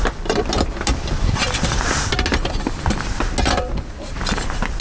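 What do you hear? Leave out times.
Rustling fabric and clinks of thin metal poles as a folding camp chair is taken from its carry bag and put together by hand. Louder handling comes in the first part.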